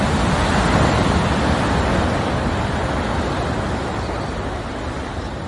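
Ocean surf washing onto a sandy beach: a steady rush of noise with a flickering low rumble, slowly getting quieter.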